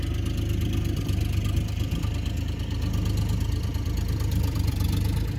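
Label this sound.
engine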